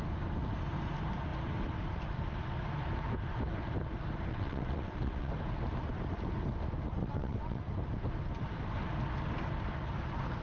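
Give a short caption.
Steady wind rush over an action camera's microphone mixed with tyre and road noise from a road racing bicycle at speed.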